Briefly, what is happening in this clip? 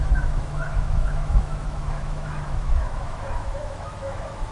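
A pack of hounds baying in the distance: many short, overlapping cries scattered through the whole stretch, slowly getting fainter.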